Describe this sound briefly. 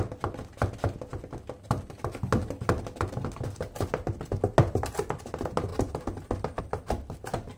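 Silver high-heeled pumps tapping rapidly on the bottom of a cardboard box.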